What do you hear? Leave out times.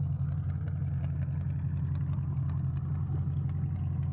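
1927 Ford Roadster hot rod's engine idling steadily, a low even drone with no revving.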